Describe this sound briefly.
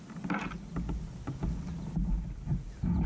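Handling noise in a kayak: scattered clicks and knocks of a fishing rod and line being worked.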